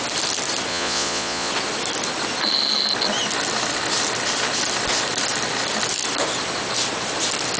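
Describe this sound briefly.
African pygmy hedgehogs shifting on fleece bedding while mating: faint scattered clicks and scratching.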